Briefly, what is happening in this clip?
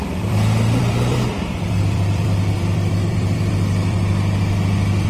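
John Deere 4020 tractor's six-cylinder engine working under load as it drags a 14,000 lb stoneboat of concrete blocks.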